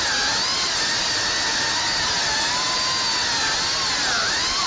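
The brushless motors and ducted propellers of a cinewhoop FPV quadcopter buzz with a high, steady whine over a hiss. The pitch wavers up and down as the throttle changes in flight.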